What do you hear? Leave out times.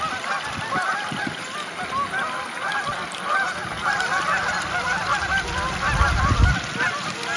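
A flock of birds calling continuously in many short, overlapping calls, with low bumps on the microphone.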